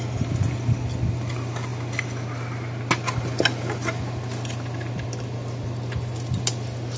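Sparse light clicks and taps as a circuit board and small hand tools are handled in a plastic fence-charger case, with a cluster of clicks about halfway through and a couple more near the end, over a steady low hum.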